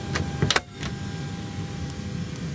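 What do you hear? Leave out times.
Steady low hum of a parked airliner's cabin air system, with a few faint steady whining tones over it. Scattered clicks and knocks break in.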